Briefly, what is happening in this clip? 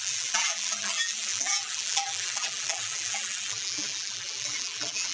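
Shrimp and radish greens sizzling in hot oil in a frying pan, with a spatula scraping and tapping the pan now and then as they are stirred.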